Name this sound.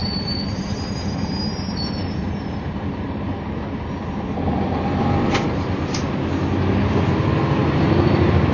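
bus engine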